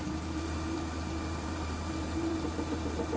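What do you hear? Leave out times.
Metal lathe running steadily, its motor and gearing giving a constant whine, while turning the outside diameter of a chuck backplate held in the lathe's chuck.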